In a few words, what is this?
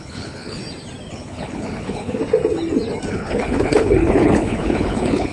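pigeon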